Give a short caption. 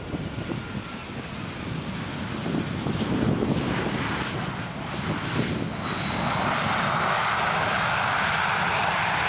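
A Boeing 737-700's CFM56-7B jet engines on the landing rollout.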